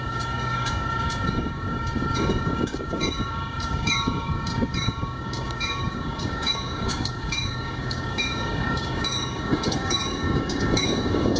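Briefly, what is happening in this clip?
Railroad grade-crossing bell dinging steadily while a Metra commuter train pulls out and approaches.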